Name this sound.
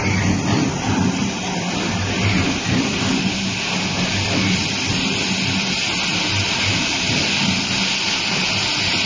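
cup making machine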